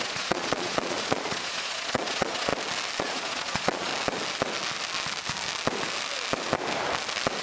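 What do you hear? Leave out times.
Fireworks display: a continuous rapid stream of sharp bangs and crackling from aerial shells bursting and comets rising.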